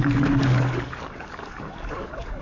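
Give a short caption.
Water splashing and lapping around a stand-up paddle board as it is paddled.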